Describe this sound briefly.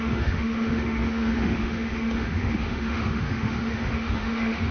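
An engine running steadily.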